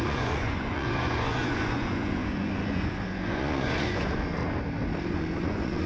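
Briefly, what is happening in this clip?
2022 Yamaha TT-R230's air-cooled single-cylinder four-stroke engine, heard from on the bike while it is ridden hard along a dirt trail. The engine pitch climbs and drops again and again with the throttle and gear changes.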